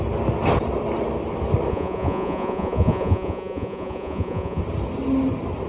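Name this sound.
workshop noise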